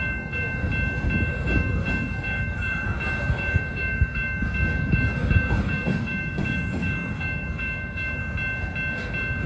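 Double-stack intermodal freight cars rolling past at speed: a continuous rumble of wheels on rail, with quick clacks over the rail joints. A steady high ringing that pulses about three times a second runs underneath.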